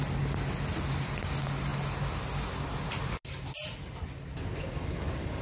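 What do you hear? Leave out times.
Light rubbing and scraping of hands and loose debris under the base of a kitchen cabinet, over a steady low hum, with a few small clicks.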